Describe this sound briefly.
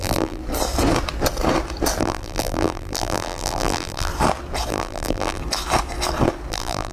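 Close-miked eating of a yellow-topped bun: repeated crunching bites and chewing, in quick irregular crackles.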